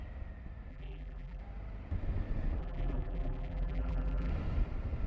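Motorcycle riding through city traffic at low speed: the Triumph Tiger 850 Sport's three-cylinder engine and wind rumble on the on-bike microphone, getting louder about two seconds in. A brief horn toot sounds about a second in.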